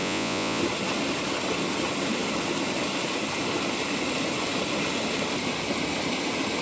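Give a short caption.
Water gushing from a concrete outlet into an irrigation channel, a steady rushing noise.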